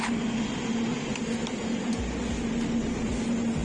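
Steady low machine hum of supermarket cooling and ventilation equipment, with a brief rustle near the start and a few light clicks from plastic meat trays being handled.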